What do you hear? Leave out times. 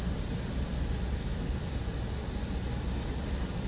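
Automatic car wash machinery running, heard from inside a car's cabin: a steady low rumble with an even hiss over it.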